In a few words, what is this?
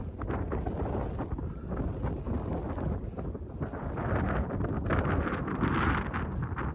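wind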